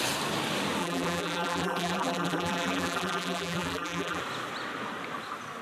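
Steady rushing of river water flowing over stones, an even hiss without any clear pitch, easing off slightly near the end.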